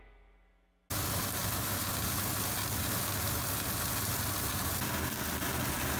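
Tomahawk steaks searing on a gas barbecue: a steady hiss of sizzling meat and the lit burners, with fat flaring into flames. It cuts in suddenly about a second in, as the tail of a guitar chord dies away.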